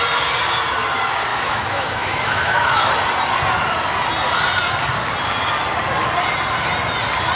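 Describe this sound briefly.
Volleyball play in a large echoing hall: a steady din of many voices and shouted calls, with the ball being hit and bounced a few times and short high squeaks now and then from the court.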